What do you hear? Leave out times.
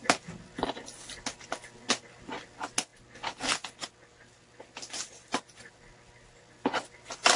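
A bubble-wrapped parcel being handled and cut open with scissors. The plastic wrapping gives irregular crinkles, crackles and snips.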